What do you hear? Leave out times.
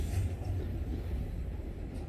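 Container wagons of a freight train rolling past at close range: a steady rumble of wheels on rail with repeated clicking as the wheels cross rail joints.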